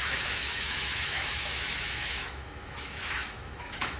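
Kitchen tap running into a stainless steel bowl being rinsed, a steady splashing hiss. About two seconds in, the sound drops to a softer, uneven splash, with a couple of light clicks near the end.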